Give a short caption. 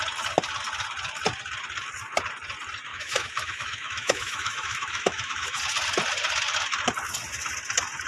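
Diesel tractor running a tractor-driven thresher: a steady mechanical rushing over a low engine throb.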